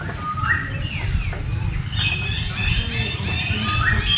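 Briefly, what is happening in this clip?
Several small birds chirping and whistling in quick, overlapping notes, some of them falling in pitch, over a steady low rumble.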